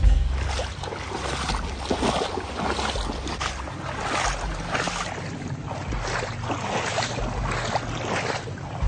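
Wind buffeting the microphone, with irregular swishing and splashing of boots walking through a waterlogged, grassy trail.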